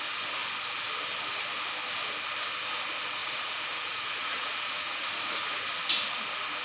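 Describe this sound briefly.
Steady hiss and faint hum of running aquarium equipment, with a handful of short sharp clicks scattered through.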